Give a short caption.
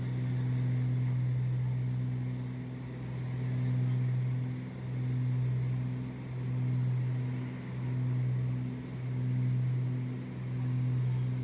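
Cabin drone of a twin-engine propeller aircraft in flight.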